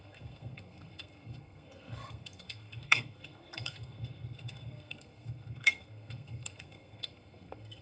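Spoons and other tableware clinking and scraping against ceramic plates and bowls during a meal: scattered light clicks, with two sharper clinks about three and five and a half seconds in.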